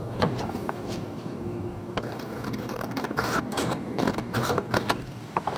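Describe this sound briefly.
Scissors cutting a paper template, with paper crinkling and rustling.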